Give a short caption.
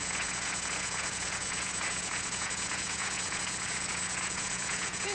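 Audience applauding steadily, a dense even clapping that holds throughout.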